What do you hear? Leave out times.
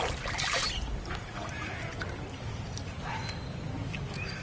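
Pond water sloshing and splashing as hands are rinsed in it.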